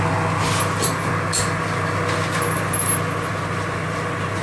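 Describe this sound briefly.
A steady low hum from a kitchen.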